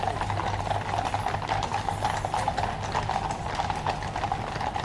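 Hooves of a column of Household Cavalry horses walking on a paved road: a dense, irregular, overlapping clip-clop of many hoofbeats.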